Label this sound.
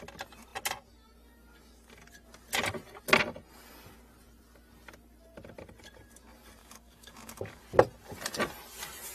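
drain hose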